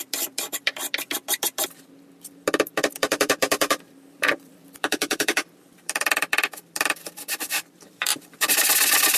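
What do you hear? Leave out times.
A hand file rasping in quick strokes across the wooden body of a homemade router plane, in several bursts.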